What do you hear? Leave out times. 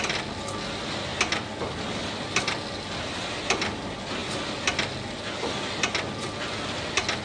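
Conical dough rounder running.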